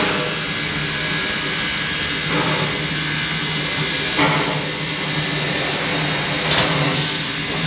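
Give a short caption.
Queensland Railways C17-class 4-8-0 steam locomotive drawing slowly toward the listener.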